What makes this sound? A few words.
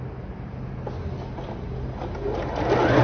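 sewing machine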